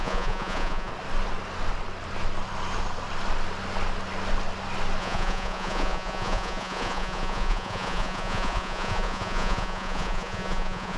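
Surf washing on a sandy beach, with wind noise on the microphone; the loudness swells and dips every second or so.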